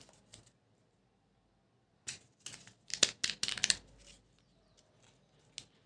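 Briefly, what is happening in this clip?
Foil lid being peeled and torn off a plastic chocolate tray in short separate tearing and crinkling bursts.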